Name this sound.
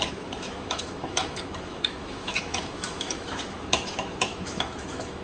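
tableware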